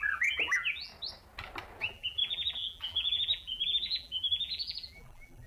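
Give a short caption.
White-rumped shama singing: varied phrases of quick trills and rising and falling whistles in bursts separated by short pauses, with a few sharp click-like notes.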